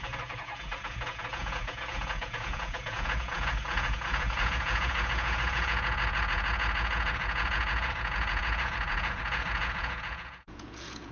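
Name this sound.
car engine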